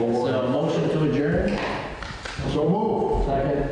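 A man speaking: continuous talk in a large hall, the words not made out.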